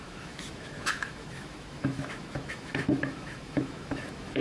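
A one-handed bar clamp being fitted and squeezed tight onto two pieces of wood held together, making a handful of short, irregular clicks, the loudest near the end.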